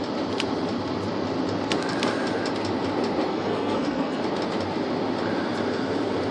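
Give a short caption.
Express passenger train running through a long tunnel: a steady rumble of wheels on the rails.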